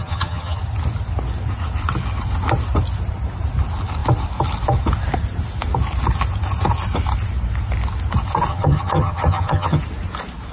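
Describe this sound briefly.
Fillet knife cutting a trout on a wooden cutting board.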